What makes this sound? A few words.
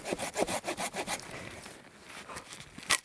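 hand saw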